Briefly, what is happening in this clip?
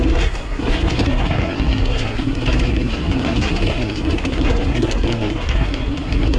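Mountain bike riding down a dirt trail: tyres rolling and rattling over rough ground, with a steady buzz underneath and heavy wind rumble on the microphone.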